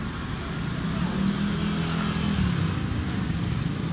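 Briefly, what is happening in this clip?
Street traffic: a car's engine swells loud as it passes close.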